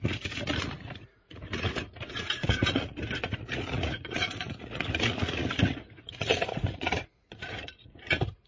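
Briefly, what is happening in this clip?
Hands rummaging through a cardboard box of old toy cars and trucks, the toys clattering and clinking against each other and scraping on the cardboard, in irregular spells with two short breaks.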